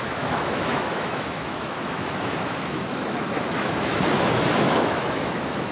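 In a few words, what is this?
ocean waves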